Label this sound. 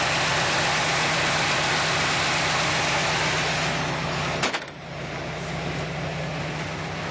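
car engine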